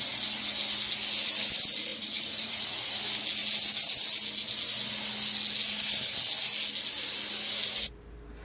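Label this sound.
hiss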